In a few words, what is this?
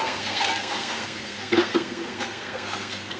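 pouring water, ladle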